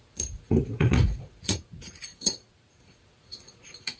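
Metal tools and a small metal workpiece being handled and set down on a metal plate: a cluster of knocks and clicks, the sharpest click about one and a half seconds in, then a few faint ticks near the end.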